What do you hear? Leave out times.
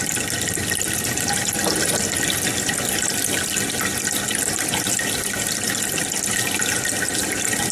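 Aquarium air outlet bubbling steadily: a continuous stream of air bubbles trickling up through the water, with many small pops and splashes at the surface.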